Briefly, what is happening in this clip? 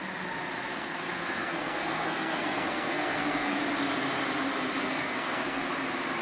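Alstom NS-16 rubber-tyred metro train running and slowing, with its whine falling in pitch as it decelerates.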